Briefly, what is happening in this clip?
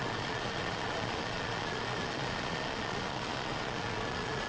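1993 Ford Mustang's 2.3-litre four-cylinder engine idling steadily.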